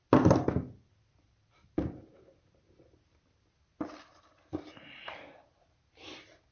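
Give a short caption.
Irregular clicks and knocks of skateboard wheels, bearings and axle nuts being handled and fitted onto metal trucks.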